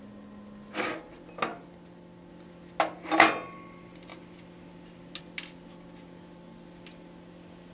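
Metal parts of a small electric motor being handled during reassembly: a few knocks, then a ringing metallic clank about three and a half seconds in as the cooling fan goes onto the shaft, followed by faint light ticks.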